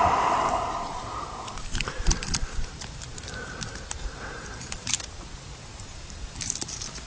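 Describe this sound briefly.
Garlic cloves being peeled by hand: the dry papery skins crackle and tear in irregular small clicks.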